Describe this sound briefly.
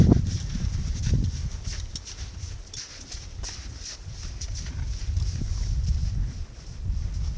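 Horses moving about and feeding close to the microphone: hoof steps on wet snow and mud, scattered sharp clicks, and uneven low swells of sound.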